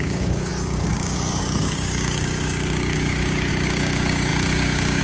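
Small petrol engine running steadily at one speed, typical of a petrol pressure washer, under the hiss of the water jet spraying a dirt bike. The spray hiss thins about half a second in and comes back from about two seconds.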